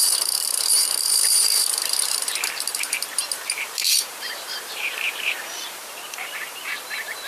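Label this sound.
insects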